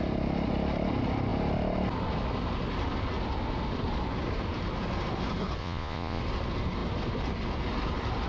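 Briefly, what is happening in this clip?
Dirt bike engine running as it is ridden along a gravel trail, its pitch rising and falling with the throttle and gear changes.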